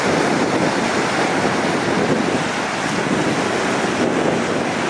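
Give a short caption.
Choppy sea washing in among the boulders of a rocky shore, small waves breaking in a steady rush, with wind noise on the microphone.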